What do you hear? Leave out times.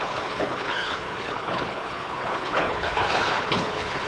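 A hydraulic excavator demolishing a brick and timber building: the engine running under load under repeated crashes of falling masonry and splintering wood, with a thin whine coming and going.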